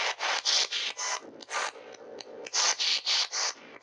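Ghost-hunting app's spirit-box sweep: rapid chopped bursts of hissing static, about four a second, easing off around two seconds in. The uploader hears spirit voices saying 'sleep all day' in it.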